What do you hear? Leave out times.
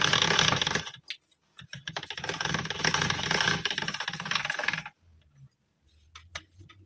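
Hand-cranked stainless steel pasta machine with its gears and smooth rollers clattering in a fast run of ticks as the crank is turned and dough is rolled through.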